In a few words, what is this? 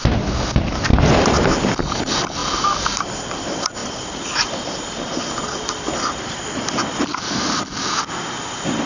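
fireworks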